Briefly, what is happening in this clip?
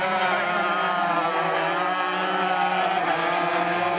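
Several 125 cc crosskart engines racing, their pitches rising and falling out of step as the karts rev up and back off through the corners, over a steady low hum.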